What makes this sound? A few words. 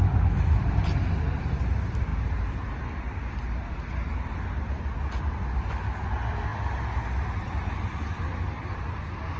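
traffic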